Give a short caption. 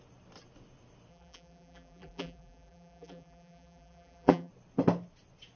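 Light clicks and taps of pliers and wires being handled in a plastic junction box.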